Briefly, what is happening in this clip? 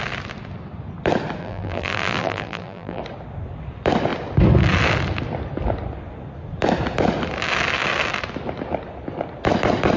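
Aerial fireworks going off across the neighbourhood.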